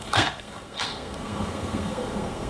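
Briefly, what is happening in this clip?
Light scrapes and clicks of a spatula on a ceramic non-stick frying pan as a thin crepe is loosened and lifted out, with soft rustles of the crepe.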